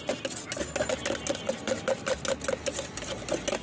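A spoon stirring fast in a stainless steel cup, scraping and clinking against the sides about five times a second as it beats a thick, pulpy mixture.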